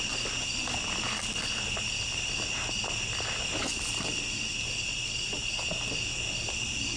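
Steady night chorus of crickets: a continuous high trill with a faster pulsing note above it, and a few faint clicks close by.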